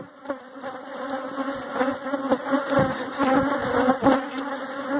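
Honeybees buzzing close around the microphone, several wavering tones at once, from a colony that has turned defensive and attacked the beekeepers. A few short knocks from the phone being handled.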